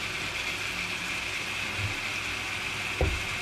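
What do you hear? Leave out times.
Marinated strips of gyros meat sizzling in hot oil in a frying pan.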